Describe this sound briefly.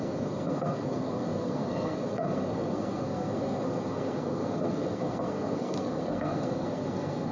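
Toasted oats scraped out of a non-stick frying pan with a silicone spatula into a ceramic bowl: a soft scraping rustle broken by several sharp taps and clinks of spatula and pan.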